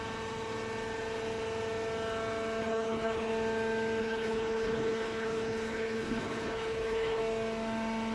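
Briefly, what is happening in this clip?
Hydraulic cardboard baler's power unit running, a steady motor-and-pump hum with a constant pitch.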